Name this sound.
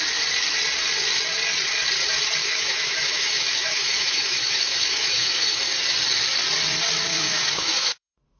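angle grinder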